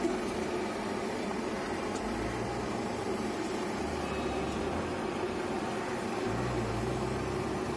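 Steady street traffic noise, with the low hum of engines swelling and fading now and then.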